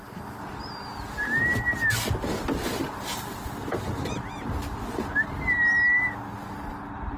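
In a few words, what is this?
bird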